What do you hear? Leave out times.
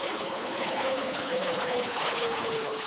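Jet airliner on landing approach passing low overhead.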